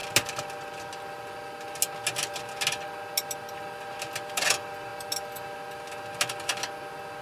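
Fluorescent tube pins clicking in the lamp holders (tombstones) as T8 tubes are twisted and pulled out of a ceiling fixture: scattered small clicks and taps in short clusters, over a faint steady hum.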